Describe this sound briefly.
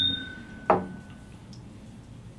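Two whiskey glasses clinking together in a toast, a single clink with a short ringing tone.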